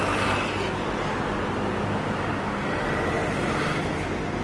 Sanmin District - The streets at night
The streets at night, Sony ECM-MS907, Sony Hi-MD MZ-RH1